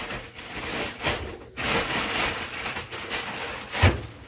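Plastic clay bag rustling and crinkling as trimmed clay scraps are put back into it, with a dull thump about four seconds in.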